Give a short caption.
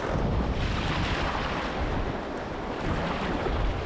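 River water rushing around a raft, with heavy wind buffeting the microphone.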